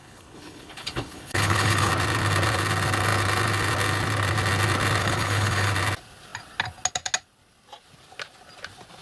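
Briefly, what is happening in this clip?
Bench pillar drill running as it drills a model locomotive crosshead held in a machine vice.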